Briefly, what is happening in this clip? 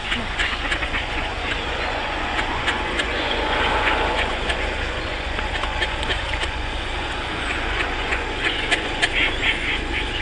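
Mallard ducks quacking in short runs over a steady low rumble.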